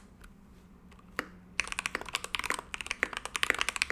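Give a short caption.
Mechanical keyboard with Gateron Box Ink V2 Black linear switches, a brass plate and Cherry-profile PBT keycaps being typed on.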